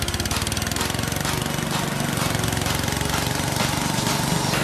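Small engine of a portable rice thresher running steadily with a fast, even beat, the threshing drum working through rice stalks fed into it.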